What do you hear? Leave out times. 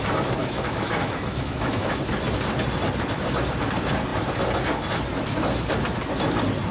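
Heard from aboard a 15-inch gauge miniature train: the steady running noise of the passenger cars rolling on the rails, with light irregular clicks from the wheels.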